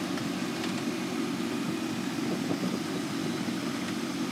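Casey Jr. Circus Train's miniature locomotive and cars running steadily along the track: a constant low drone, heard from the seat just behind the engine.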